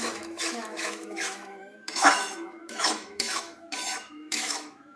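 A metal spatula scraping and stirring a thick onion-garlic masala paste around a metal kadhai while it is being fried down (bhuna). It makes a rasping scrape about twice a second, the loudest about two seconds in.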